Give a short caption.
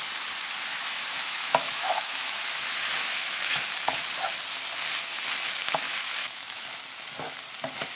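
Sliced bell peppers and red onion sizzling in a nonstick frying pan while a wooden spatula stirs them, knocking and scraping against the pan now and then.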